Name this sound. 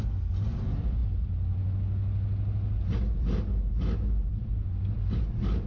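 truck engine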